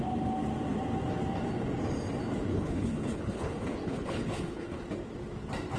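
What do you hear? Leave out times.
JR Central 313 series electric train pulling out and accelerating.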